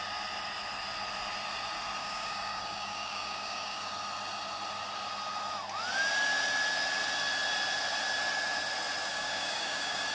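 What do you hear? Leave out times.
A hairdryer runs continuously, blowing hot air with a steady whine over the rush of air.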